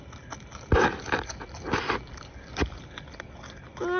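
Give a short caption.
Beaver kits crunching and chewing pieces of sweet potato.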